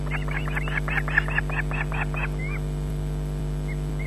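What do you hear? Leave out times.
Ospreys calling at the nest: several runs of short, rapid, high chirps.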